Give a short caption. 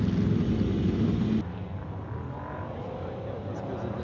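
Ferrari 250 Testa Rossa's V12, fed by six twin-choke Weber carburettors, revving hard and easing off again and again as the car powerslides on ice, its pitch climbing through the revs and dropping at the gear changes.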